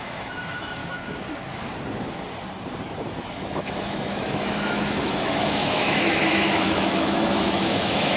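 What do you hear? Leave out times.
Street traffic noise.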